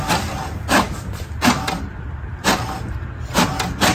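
HP DeskJet 2721 inkjet printer feeding out a printed page, its mechanism running with a low hum and irregular clicks, with a short lull about two seconds in. It is finishing the printer's wireless information page.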